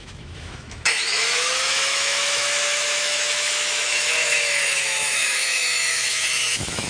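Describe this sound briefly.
Angle grinder with a cutoff disc slicing through the steel top plate of a microwave magnetron. After a few handling knocks.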